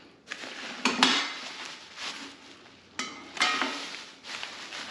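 Stainless steel parts of a gravity water filter clinking and knocking against the steel canister as they are unpacked: a few sharp metallic knocks, some of them ringing briefly, over the rustle of plastic wrapping.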